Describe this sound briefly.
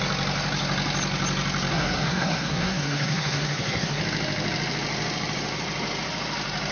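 Heavy-equipment diesel engine running steadily.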